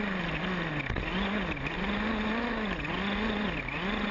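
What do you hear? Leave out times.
Small gas two-stroke engine of a 1/5-scale RC buggy, heard from on board as it races. The revs rise and fall again and again as the throttle is worked, with a few knocks along the way.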